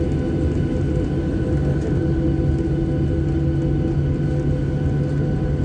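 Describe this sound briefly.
Jet airliner's engines heard from inside the cabin while the plane taxis, a steady drone with several steady hums on top.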